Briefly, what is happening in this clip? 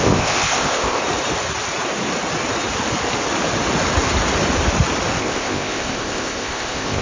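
Shallow river water rushing and churning steadily over a weir, crowded with salmon swimming upstream.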